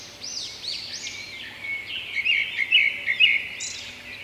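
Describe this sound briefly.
Songbirds singing.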